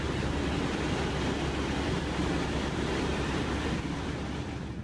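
Helicopter in flight heard from inside the cabin: a loud, steady rumble and rush of rotor and engine. The noise drops away just before the end.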